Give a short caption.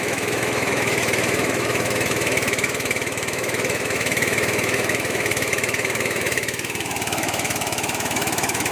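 Engine of a rice harvesting machine running steadily.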